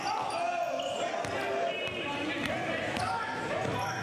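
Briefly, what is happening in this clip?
Live basketball game in a large, echoing gym: a basketball dribbling and bouncing on the hardwood floor, sneakers squeaking, and players' voices calling out throughout.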